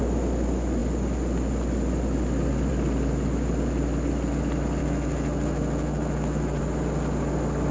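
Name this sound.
engine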